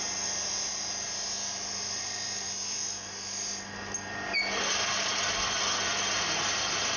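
Metal lathe with a steady motor hum while the chuck stands still, then a sharp click about halfway through as the spindle is engaged. After that comes a louder, even whirring as the chuck spins and the tool turns the brass bush.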